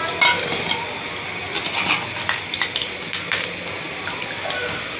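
A perforated metal skimmer clinking against an iron karahi as fried cauliflower pakoras are lifted out of the hot oil, with oil dripping back through its holes. One sharp clink about half a second in, a run of lighter taps, two more sharp clinks a little past three seconds, all over a steady faint hiss of frying oil.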